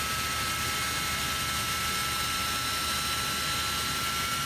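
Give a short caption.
Jet engine on a show truck running up, its whine climbing slowly and steadily in pitch.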